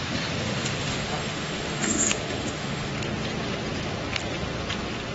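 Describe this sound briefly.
Scattered light taps and clicks of animals picking at peanuts on a plate.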